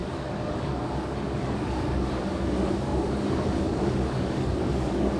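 Berlin U-Bahn G1/1E small-profile train running at speed through a tunnel, heard from inside the car: a loud, steady rumble of wheels and running gear that grows slightly louder as it goes.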